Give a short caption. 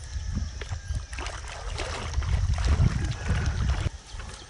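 A rooster crowing, with rustling and crinkling of a plastic bag.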